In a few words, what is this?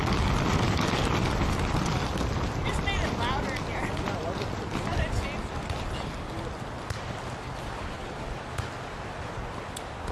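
volleyball hit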